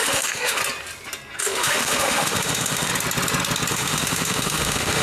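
Honda GX200-clone 200cc single-cylinder four-stroke engine starting, catching about a second in and then running steadily. It runs without the idle surge, its carburetor freshly cleaned.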